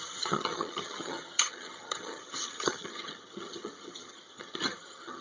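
Bedding rustling and scuffling with a few sharp knocks as a large dog scrambles up onto a bed with a duvet on it; the loudest knock comes a little over a second in.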